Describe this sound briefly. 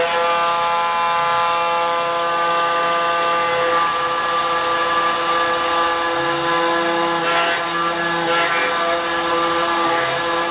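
CNC router spindle running steadily at high speed while milling wet stone, a constant whine over a grinding hiss.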